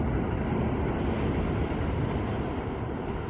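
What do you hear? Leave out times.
New York City subway train running past.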